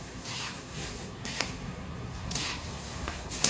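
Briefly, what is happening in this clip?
Metal chopsticks clinking and scraping against a ceramic bowl as jajangmyeon noodles are stirred and mixed into their black bean sauce, with irregular clicks throughout.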